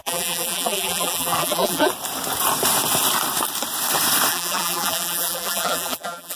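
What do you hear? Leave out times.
Dry brush and dead leaves crackling and rustling as a pack mule carrying long wooden boards pushes past through the overgrowth.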